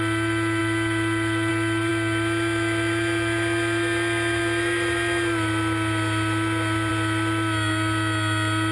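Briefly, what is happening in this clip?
ParkZone Icon A5 RC seaplane's electric motor and propeller heard from on board, a loud, steady whine.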